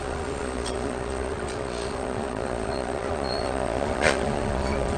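A Toronto TTC streetcar under way, heard from inside: a steady rumble of wheels on the rails with a steady hum running through it. A single sharp click comes about four seconds in.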